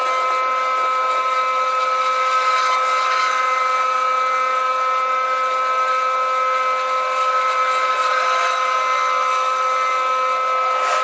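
Gas pressure washer running at a steady whine, with the hiss of water spray from a Simpson 20-inch surface cleaner pushed across concrete.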